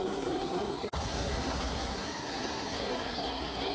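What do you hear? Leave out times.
Heavy diesel engines of crawler sideboom tractors idling steadily with a low rumble.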